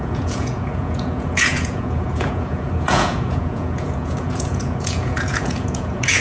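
Eggs being cracked for a meat mixture: one sharp crack about three seconds in, with a few softer taps and rustles of shell and handling.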